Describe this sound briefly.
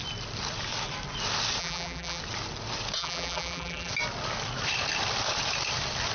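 Soft clicks and rustles of gloved hands threading raw shrimp onto bamboo skewers over a metal bowl.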